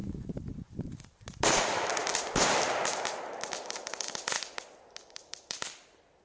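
A bundle of firecrackers going off. Running footsteps for the first second and a half, then a sudden dense string of rapid bangs with the loudest bang about a second later. The bangs then thin out to scattered cracks that stop about six seconds in.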